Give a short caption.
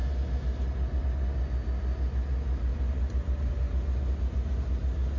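Diesel locomotives running as they move slowly through a rail yard.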